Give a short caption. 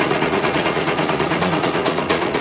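CNY portable embroidery machine stitching a design, its needle working in a fast, steady rattle of rapid strokes.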